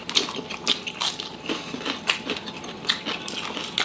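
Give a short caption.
Chewing and crunching of crispy fried pork knuckle (crispy pata) as two people eat by hand, with many small clicks and mouth smacks and scattered knocks of food and fingers on a glass dish.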